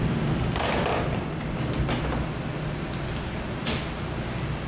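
Clunks and clicks from handling the opened top-load washing machine and its control board: a sharp knock about a second in and two weaker ones later, with a few small clicks, over a steady low hum.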